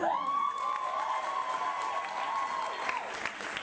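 A single voice holding one long high note, sliding up at the start, held for about three seconds and then falling away, over a crowd cheering and clapping.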